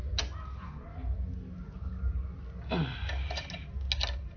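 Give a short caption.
Scattered sharp metal clicks and clinks of a box-end wrench on the front brake caliper's mounting bolts of a Yamaha NMAX scooter, as the bolts are tightened after a brake pad change.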